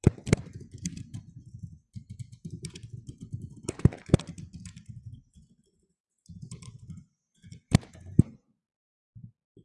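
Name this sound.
keyboard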